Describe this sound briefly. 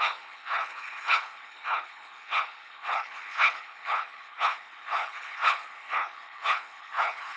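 Sound decoder of a model ÖBB class 52 (BR 52) steam locomotive, heard through its small speaker with no low end.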